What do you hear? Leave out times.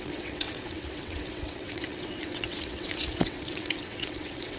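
Cats chewing and crunching small whole fish from a steel plate: scattered wet clicks and crackles.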